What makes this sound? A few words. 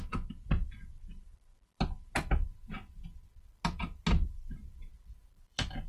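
screwdriver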